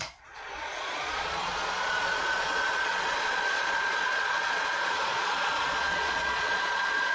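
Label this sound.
heat gun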